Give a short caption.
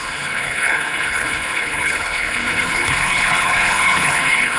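Snowmobile engine pulling away and running along a snowy trail while towing a loaded sleigh.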